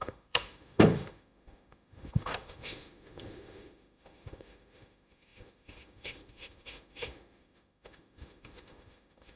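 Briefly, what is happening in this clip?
A ratchet and socket at work on an ignition coil's 8 mm hold-down bolts: scattered faint clicks and knocks.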